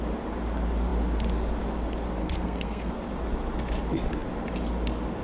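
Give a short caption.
Hand-mixing cooked rice with the fingers on a plastic plate: soft squishes with scattered small clicks as fingers and grains meet the plate, over a steady low hum.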